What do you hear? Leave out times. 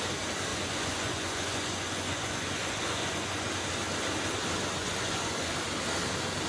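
Steady rushing hiss of compressed air from a gravity-feed spray gun spraying paint, with the steady air noise and low hum of the paint booth's ventilation underneath.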